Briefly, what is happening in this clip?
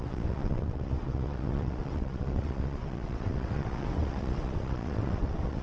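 Loud, steady rush of wind buffeting the microphone of a camera on a motorcycle riding at road speed.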